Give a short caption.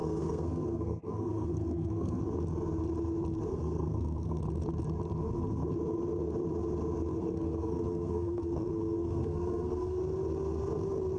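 Car engine running as the car drives, its pitch rising and falling in slow swells as it speeds up and eases off.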